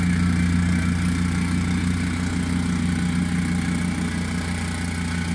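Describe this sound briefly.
Petrol vibratory plate compactor running steadily, its small engine driving the vibrating plate as it compacts the base for paving slabs.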